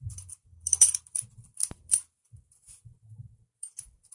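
Irregular light metallic clicks and clinks as a V-band clamp is handled and fitted back onto a VF43 turbocharger housing, with soft knocks from the handling.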